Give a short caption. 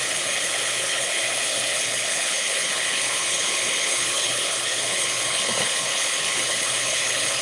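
Electric hand mixer switched on and running steadily at one speed, a loud motor whine with its beaters whirring in a plastic bowl.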